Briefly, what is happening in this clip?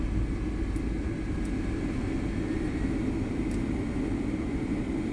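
Inside the cabin of a Boeing 757-200 landing: a steady rush of engines and airflow with a faint high whine.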